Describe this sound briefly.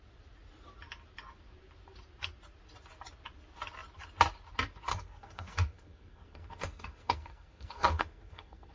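Scattered clicks and knocks of a ZX Spectrum Next's circuit boards, ribbon cables and plastic case being handled during reassembly.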